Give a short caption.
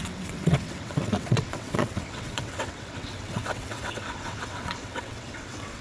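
Irregular light clicks and taps from a screwdriver and fingers working screws out of the plastic trim under the steering column.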